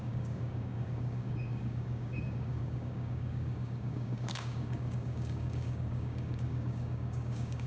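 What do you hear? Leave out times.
Steady low hum at an even level.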